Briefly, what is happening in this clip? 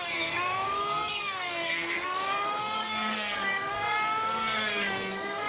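Corded electric hand planer running and cutting across a rough-sawn wooden board.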